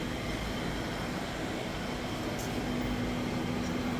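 Steady low rumble of a car engine idling, with a steady hum that grows stronger about halfway through.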